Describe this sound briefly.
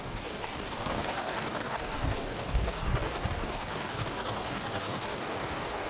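Gauge One model coaches rolling on garden-railway track: a steady noise of many small wheels on the rails.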